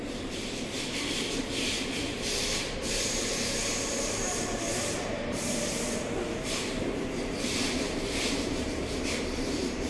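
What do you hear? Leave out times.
Running sound inside a Seibu 6000 series subway train with Hitachi GTO-VVVF drive, moving through a tunnel.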